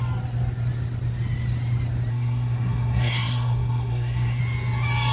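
Flywoo Nano Baby 1S micro FPV quadcopter's motors and propellers whining in flight, the pitch gliding up and down with throttle. The sound swells into a louder, hissier pass about three seconds in and again near the end.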